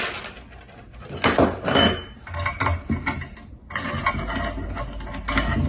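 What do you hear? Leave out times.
Small metal parts (screws and an assembly tool) clinking and tapping against the steel frame of a flat-pack side table as it is put together: scattered light knocks.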